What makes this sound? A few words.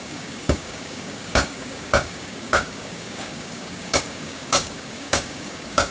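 hand tool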